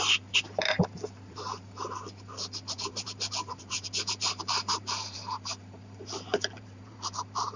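White pastel pencil scratching over velour pastel paper in a run of short, quick strokes, several a second, with one brief louder sound about half a second in.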